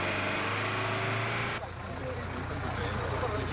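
Minibus engine running with a steady low hum, under a jumble of voices. The louder noise over the hum cuts off abruptly a little over one and a half seconds in, and the hum carries on.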